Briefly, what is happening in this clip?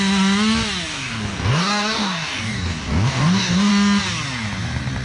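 Petrol chainsaw running, repeatedly revved up to full throttle for short cuts through branches of a felled tree and dropped back each time.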